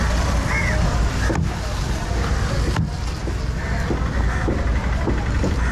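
Curved cleaver chopping fish into chunks on a wooden board: two sharp chops a little over a second apart, then several lighter knocks, over a steady low rumble of traffic.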